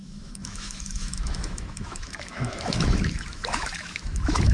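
A hooked bream splashing and thrashing at the water's surface beside a small boat as it is reeled in. The splashing builds from about three seconds in and is loudest near the end.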